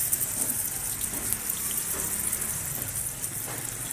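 Egg-dipped patties sizzling in oil on a large flat griddle: a steady, crackling hiss, with a low rumble underneath.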